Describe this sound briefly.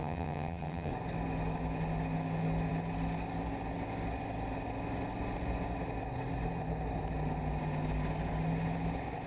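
IMCA Hobby Stock race car's engine running hard at racing speed, heard from inside the cockpit, its pitch rising and falling as the driver gets on and off the throttle.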